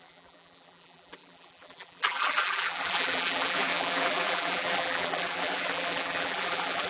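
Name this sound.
car engine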